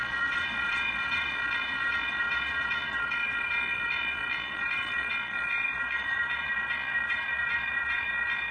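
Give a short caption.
Grade crossing warning bell ringing in rapid, evenly repeated dings over the rumble of a passing light rail train.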